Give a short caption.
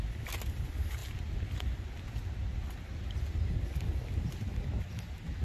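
Wind rumbling on the microphone of a handheld camera as a person walks.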